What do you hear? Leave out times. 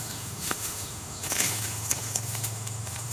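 Dry bamboo sticks and grass being handled and snapped while a small cooking fire is built, heard as scattered sharp snaps. Under them runs a steady high insect chirr, with a few short bird calls.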